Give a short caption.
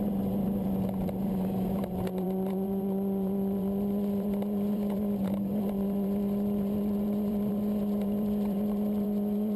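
Sport motorcycle engine heard from the bike itself.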